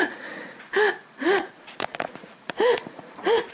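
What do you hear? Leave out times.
A woman making five short, wheezing gasps, each rising and falling in pitch: a staged severe-asthma gasp, like sucking air through a straw.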